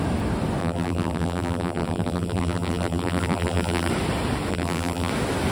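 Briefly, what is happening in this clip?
Ocean surf breaking and washing up the beach: a steady rush of water.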